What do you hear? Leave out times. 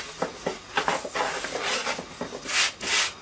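Long, thin wooden rolling pin rolling gözleme dough out thin on a floured wooden board.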